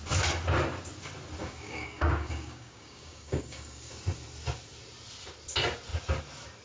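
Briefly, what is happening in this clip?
A series of irregular knocks and clunks from things being handled and set down.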